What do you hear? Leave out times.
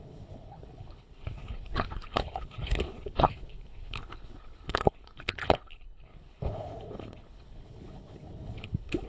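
Underwater sound picked up by a camera in the sea: a constant muffled water rumble with many irregular clicks and knocks.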